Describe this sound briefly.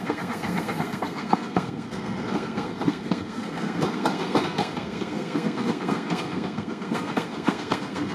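Passenger coach of a heritage railway train running along the track, heard from the carriage window: a steady rumble with a rapid, uneven clickety-clack of the wheels.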